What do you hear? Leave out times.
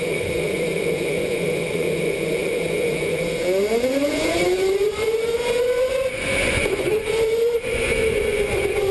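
Electric go-kart motor whine heard from the driver's seat: a steady hum while the kart waits.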